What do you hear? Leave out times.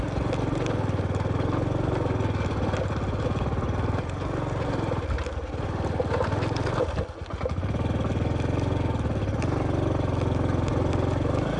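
Motorcycle engine running at low speed over a rough stony dirt track, its pitch shifting as the throttle changes, with scattered clicks and rattles from the rocky surface.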